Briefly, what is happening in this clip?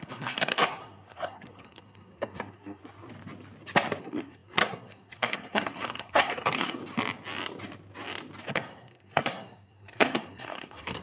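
Fingers rubbing and squeezing a filled latex balloon.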